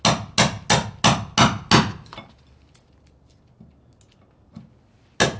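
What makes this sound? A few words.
angle grinder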